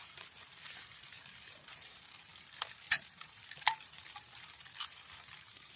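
Aluminium drink can handled at its top: a few sharp metallic clicks and taps. The two loudest come about two and a half and three and a half seconds in, and the second rings briefly.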